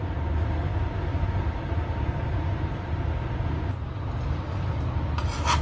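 Steady low room rumble, then near the end a short crunching burst as tin snips begin cutting into a copper-clad circuit board.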